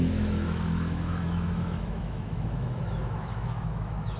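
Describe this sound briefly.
A steady low motor hum.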